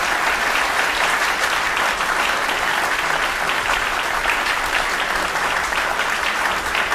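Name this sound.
audience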